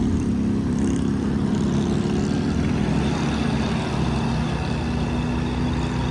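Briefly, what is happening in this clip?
Motor scooter riding along with its small engine running and wind rushing over the microphone.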